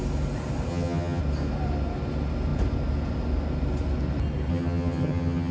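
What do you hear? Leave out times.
Double-deck TGV Lyria trainset moving at walking pace along the platform as it closes on another TGV for coupling. Its electrical equipment gives a steady low hum with a faint high whine.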